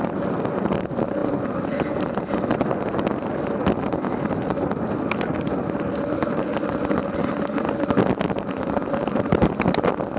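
Steady rush of wind on an action camera's microphone and road-bike tyres on asphalt while riding in a group at about 23 mph, with a few faint clicks.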